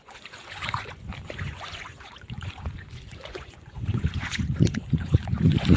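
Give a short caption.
Footsteps wading through shallow seawater: a string of soft splashes and sloshes.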